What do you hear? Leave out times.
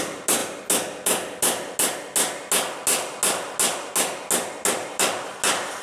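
Hand hammer striking an overhead fascia board as it is fixed in place: two single blows.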